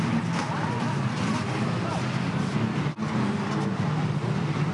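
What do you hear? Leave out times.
A pack of banger racing cars running hard on a shale oval, engines revving and rising and falling in pitch, with tyres skidding and sliding.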